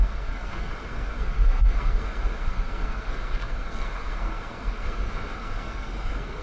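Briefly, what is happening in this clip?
Steady rush of whitewater rapids.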